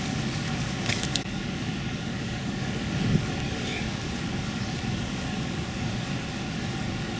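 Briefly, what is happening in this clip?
A motor vehicle's engine idling steadily as a low rumble.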